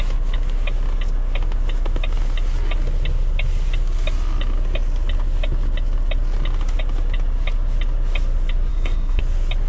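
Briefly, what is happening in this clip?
Volvo FM4 truck engine running steadily, heard from inside the cab while driving, with a regular fast ticking throughout.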